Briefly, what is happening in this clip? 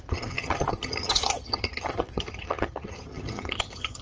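A person chewing a mouthful of sauced chicken and rice close to the microphones, with many irregular, crisp crunches and wet mouth sounds.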